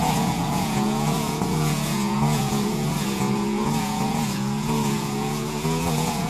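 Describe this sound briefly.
Backpack brush cutter's small petrol engine running at working speed while it cuts grass and weeds. Its pitch rises and falls a little as the cutting head meets the growth.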